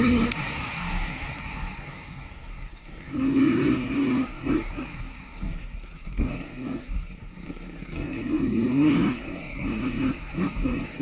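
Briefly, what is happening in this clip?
Enduro dirt bike engine revving up and dropping off again and again as it is ridden over a rough dirt trail.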